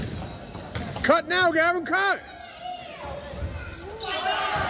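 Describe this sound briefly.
A basketball being dribbled on a hardwood gym floor, with sneakers squeaking and background voices echoing in a large gym.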